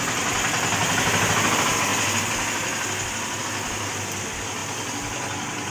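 Steady low droning hum under an even noise haze, with no separate events.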